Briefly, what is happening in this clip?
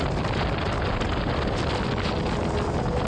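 Steady wind noise on the microphone of a motorcycle riding at highway speed, with the bike's engine and tyre noise underneath.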